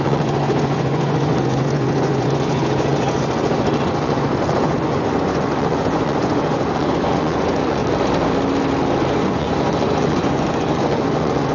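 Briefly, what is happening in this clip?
Robinson R44 Clipper II helicopter heard from inside the cabin: the steady drone of its six-cylinder Lycoming piston engine and rotors, a constant low hum under a dense rushing noise, unchanging throughout.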